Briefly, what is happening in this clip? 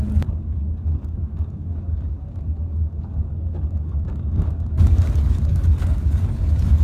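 Loud engine and road rumble of a moving vehicle heard from aboard, with a steady low drone.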